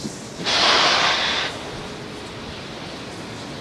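Pressure venting from a Falcon 9 rocket and the plumbing of its transporter erector on the launch pad: a hiss lasting about a second, starting just under a second in, over a faint steady background.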